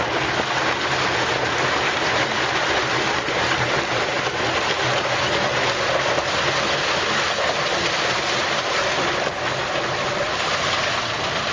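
Water gushing steadily out of a fish pond's central drain into a concrete channel, a loud continuous rush as the drain is opened to flush settled waste off the pond bottom.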